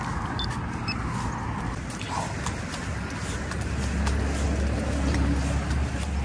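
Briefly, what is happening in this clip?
Road traffic beside a sidewalk.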